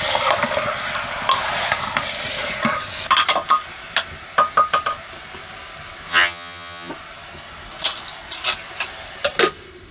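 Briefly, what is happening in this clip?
Mutton sizzling in an aluminium pressure cooker, with a metal spoon stirring and scraping against the pot.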